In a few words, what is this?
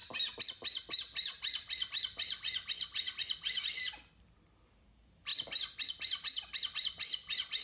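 duck call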